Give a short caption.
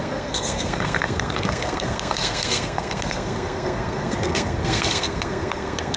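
Outdoor ambience: a steady background hum with indistinct voices and scattered sharp clicks and crackles.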